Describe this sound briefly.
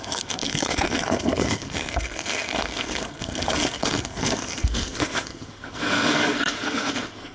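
A 2021 Donruss blaster box and its card packs being opened by hand.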